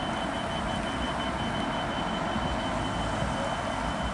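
GB Railfreight Class 66 diesel locomotive, its two-stroke V12 engine running with a steady, even rumble, a thin steady high tone sitting over it.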